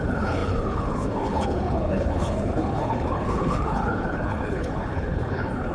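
A siren wailing slowly, one tone sliding down in pitch over about two and a half seconds, climbing back up, then starting down again near the end, over a low steady rumble.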